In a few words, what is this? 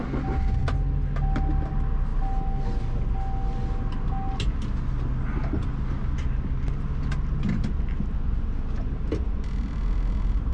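car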